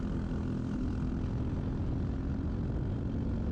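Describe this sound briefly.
Briggs & Stratton LO206 single-cylinder four-stroke kart engine running at racing revs, heard on board.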